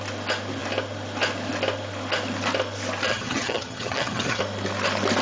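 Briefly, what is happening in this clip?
Peabody 3 kg semi-automatic washing machine agitating a load in soapy water: a steady motor hum under an even, rapid clatter and water slosh.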